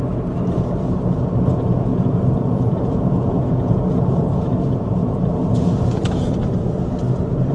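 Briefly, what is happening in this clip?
Steady low road and tyre rumble heard inside a moving car's cabin.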